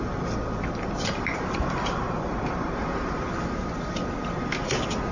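Trading cards being handled: a few faint, short clicks of card stock, about half a second in, and again near the end, over a quiet room background.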